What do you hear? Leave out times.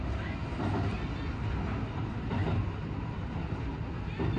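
JR West 223 series electric train rolling slowly along a platform.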